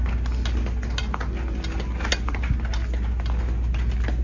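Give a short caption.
Light footsteps clicking irregularly on a hard tiled floor over a steady low hum.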